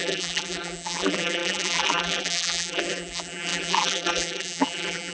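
Leaf litter and sticks crunching and rustling underfoot and under the scooter's wheels on a forest floor, in uneven bursts about once a second, with sharp twig snaps and clicks among them.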